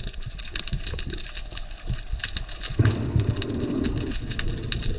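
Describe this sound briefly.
Underwater sound picked up by a submerged camera: a constant crackle of small clicks.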